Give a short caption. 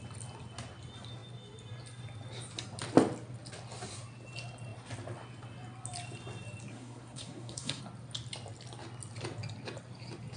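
Close-up mukbang eating sounds: wet chewing and lip smacks, and hands squishing through rice and sauce.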